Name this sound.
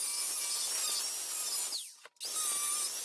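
power tool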